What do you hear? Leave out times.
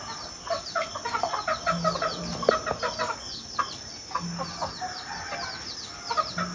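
Chickens clucking and roosters crowing at a distance, many short calls overlapping, with a faint steady high whine underneath.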